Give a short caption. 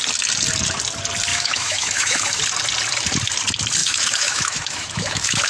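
Water running steadily from a brass wall-fountain tap, pouring over a cupped hand and splashing into the basin below.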